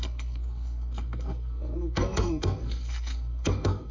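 Small containers being handled on a counter while powders are measured: two quick runs of about three sharp clicks and taps, a glass jar and measuring spoon knocking against a plastic cup, over a steady low hum.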